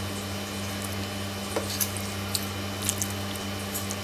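A spoon moving through soup broth in a ceramic bowl: faint wet squishes and a few light clicks, over a steady low electrical hum.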